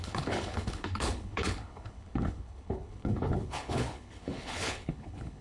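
Irregular clicks and knocks with a brief rustle about four and a half seconds in: handling noise from the camera being picked up and moved.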